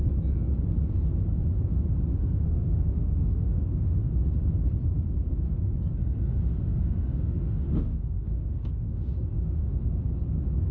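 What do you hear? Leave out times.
Steady low rumble of cabin noise inside an Airbus A350-900 airliner during landing.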